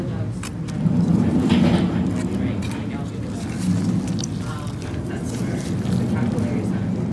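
Indistinct, low voice-like murmur with a few faint clicks of handling.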